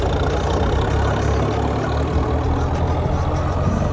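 Swaraj 855 FE tractor's three-cylinder diesel engine running steadily under load in third (medium) gear, pulling a loaded trolley.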